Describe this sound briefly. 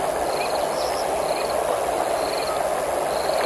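Steady rushing of a flowing river.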